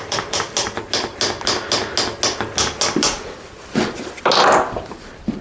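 Bicycle rear freewheel ticking steadily, about five clicks a second, as the wheel spins with the cranks still, then a short loud rasp about four and a half seconds in.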